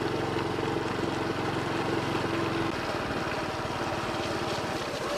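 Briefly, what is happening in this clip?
Honda Super Cub 110's single-cylinder four-stroke engine running under way.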